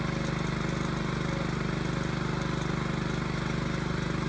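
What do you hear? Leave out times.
A small engine running steadily at a constant speed, with a strong low hum and a faint regular pulse.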